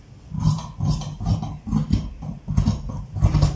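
Large tailor's scissors cutting through cotton fabric on a table: a run of short snips, about two a second, each with a crunch of the blades and a light knock of the lower blade on the tabletop.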